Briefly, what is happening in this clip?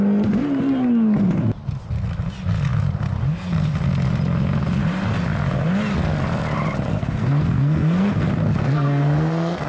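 Rally car engine revving hard, its pitch climbing and dropping again and again through gear changes and lifts.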